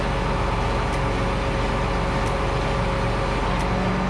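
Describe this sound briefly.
John Deere 8R tractor's diesel engine idling steadily, heard from inside the cab, with a few light clicks.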